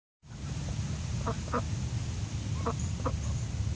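Mallard ducks giving four short, soft quacks, two close together and then two more about a second later, over a steady low rumble.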